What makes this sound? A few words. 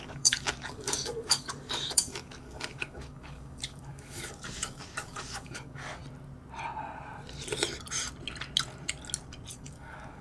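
eating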